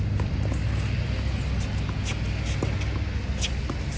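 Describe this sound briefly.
Doubles tennis rally on a hard court: scattered short pops of the ball off rackets and the court.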